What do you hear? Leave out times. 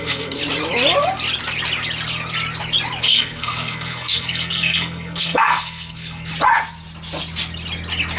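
Birds chirping and squawking busily throughout, with some wavering, gliding calls and a few louder sharp calls, over a faint steady low hum.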